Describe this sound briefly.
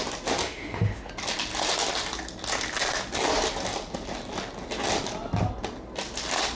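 Foil trading-card pack wrappers crinkling and tearing as packs are opened by hand, with the cards inside being handled: a dense, irregular run of sharp crackles and snaps.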